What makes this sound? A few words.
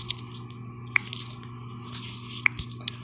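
hum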